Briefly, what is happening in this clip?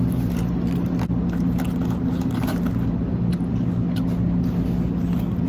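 A steady low machine hum from background equipment, with a few faint clicks and crackles of hands handling crisp romaine lettuce leaves in a foam takeout container.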